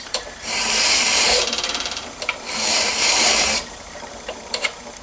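Flat bastard file rasping across the steel teeth of an ice axe pick clamped in a vise, filing down one of the teeth. There are two long strokes of about a second each, with a few light clicks of the file against the metal between them.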